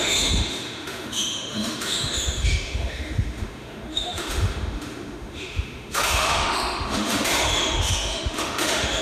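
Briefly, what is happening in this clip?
Doubles squash rally: the ball cracks off racquets and court walls in quick, irregular succession, with the echo of a large court, heard through a TV speaker. The hits come in busy runs with short lulls between them.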